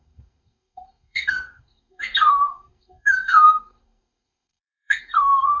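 Alexandrine parakeet calling: four loud calls, each sliding down in pitch, the last one drawn out longest.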